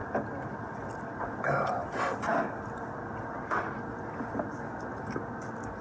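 Steady room hum with a few short chewing and mouth sounds from someone eating a taco, the loudest about two seconds in.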